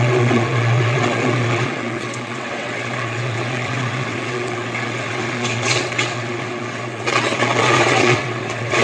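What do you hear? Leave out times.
Sustained high-voltage electrical arc at a power substation: a loud, steady electrical buzz.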